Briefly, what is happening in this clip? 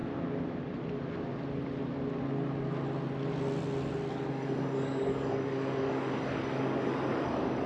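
City road traffic.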